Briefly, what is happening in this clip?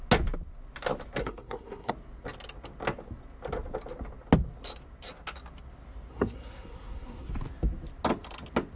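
Hand ratchet with an 18 mm socket loosening and backing out car seat-mounting bolts: irregular clicking of the ratchet and knocks of the tool on metal.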